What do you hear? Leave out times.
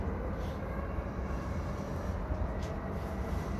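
Yamanote Line electric commuter train accelerating away from a station, heard from inside its rear cab: a steady low running rumble under a motor whine that rises slowly in pitch.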